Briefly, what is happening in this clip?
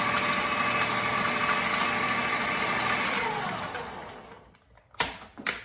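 Ninja countertop food processor running steadily on its lowest speed with a steady whine, chopping a mix of oyster mushrooms and crackers.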